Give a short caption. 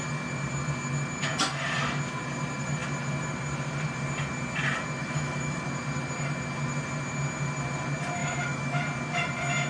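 Glassblowing furnace running with a steady roar.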